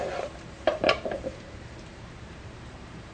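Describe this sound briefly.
Knife chopping lemongrass on a cutting board.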